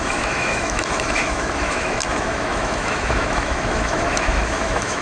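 Bike rolling fast over a wet gravel track: steady tyre noise with a low rumble and scattered clicks and rattles from the bike.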